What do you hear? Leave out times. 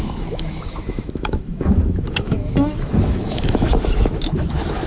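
Wind buffeting the microphone over water lapping around a small fishing boat, with scattered sharp clicks and knocks from a rod and spinning reel being handled.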